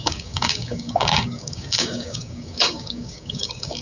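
Close-up seafood-boil eating sounds: shellfish shells cracked and peeled by hand, with wet squishing and chewing. A few sharp clicks stand out, the loudest near three seconds in.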